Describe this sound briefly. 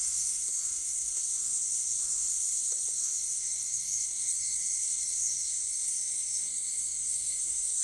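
Steady, high-pitched insect chorus droning without a break.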